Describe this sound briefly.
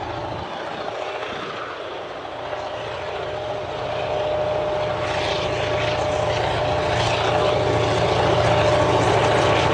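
Victorian Railways T class diesel-electric locomotives, EMD two-stroke diesels, running under load as they haul a passenger train past, a steady engine drone with the rumble of the train.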